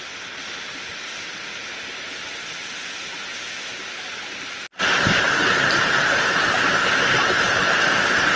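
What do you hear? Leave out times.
Heavy monsoon rain falling steadily on trees and palms.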